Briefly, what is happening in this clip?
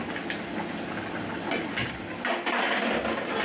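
A metal spoon clinking and scraping against a roasting tray and a stainless saucepan as roasted vegetable chunks are moved into a pan of chilli.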